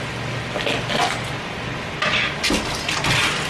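Kitchen containers and utensils handled on the counter: a string of about seven light, irregular clicks and knocks, with a brief scraping rustle about three seconds in.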